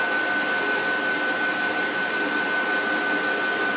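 Steady machine noise, like a fan or air conditioner running, with a thin steady high whine held through it.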